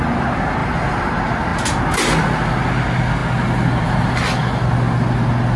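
Steady low hum of road traffic, with a single sharp knock about one and a half seconds in.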